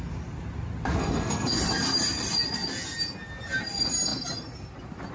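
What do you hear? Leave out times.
Large tracked excavator's diesel engine running as the machine travels, with metal squealing from its steel tracks.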